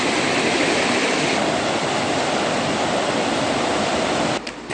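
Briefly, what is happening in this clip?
Steady rush of a rocky river running over shallow riffles and small rapids.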